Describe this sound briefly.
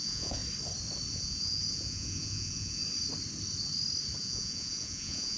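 Steady evening insect chorus, a continuous high, softly pulsing trill, over a low rumble.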